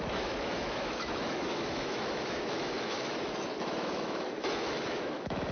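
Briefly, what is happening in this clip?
Film shootout gunfire.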